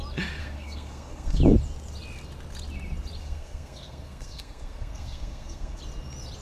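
Small birds chirping over and over in quick short calls, with a brief rustle at the start and a single loud thump about one and a half seconds in.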